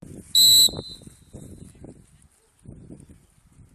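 Referee's pea whistle: one short, sharp, very loud blast about half a second in, the signal that the penalty kick may be taken. Low background noise follows.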